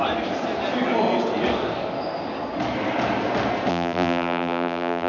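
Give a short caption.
Racquetball rally in an enclosed court: the ball is struck by racquets and smacks off the walls in a run of sharp, echoing hits, with short high squeaks from shoes on the wooden floor.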